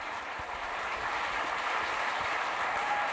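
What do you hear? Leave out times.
Theatre audience applauding.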